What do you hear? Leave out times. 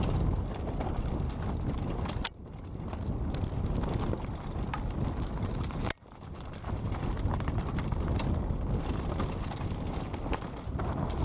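Downhill mountain bike descent heard from a helmet-mounted camera: wind on the microphone and a continuous clatter of tyres and bike over a rocky, gravelly trail, full of small knocks.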